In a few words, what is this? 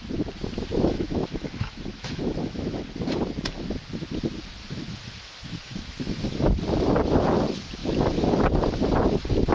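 rifle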